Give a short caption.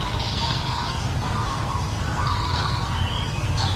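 Many birds chirping and calling without a break, over a steady low hum.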